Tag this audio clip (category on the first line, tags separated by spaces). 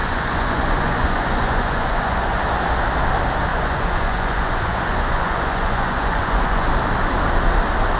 Soundscapes > Nature
nature natural-soundscape field-recording soundscape raspberry-pi meadow alice-holt-forest phenological-recording